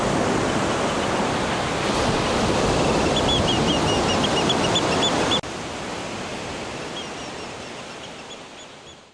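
Steady rushing noise of water with a run of short, high chirps a few seconds in. About halfway through it cuts abruptly to a quieter ambience with faint chirps, which fades out to silence near the end.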